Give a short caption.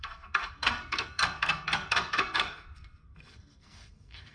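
Hand ratchet clicking in quick runs of sharp metallic clicks while bolts are tightened.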